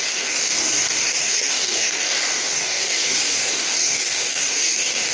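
Steady rushing of a mountain creek, an even hiss.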